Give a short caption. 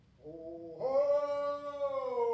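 A man chanting in long, steady held notes.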